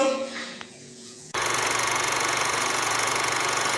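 A steady machine-like running sound with a fast, even rattle, starting abruptly about one and a half seconds in after a voice trails off.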